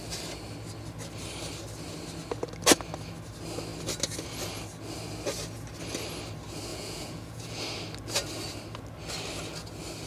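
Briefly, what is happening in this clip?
Adjustable sheet-metal duct elbow being rotated and handled: faint scattered clicks and short scrapes of thin metal.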